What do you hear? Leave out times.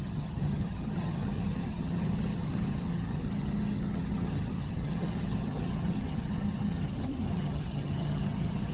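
Amis Kennedy off-road buggy's engine running steadily at speed under load, its note dipping briefly several times.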